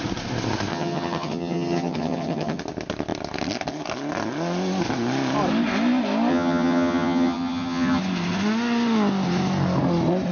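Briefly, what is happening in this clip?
Lada saloon rally cars driven hard at speed, one after another.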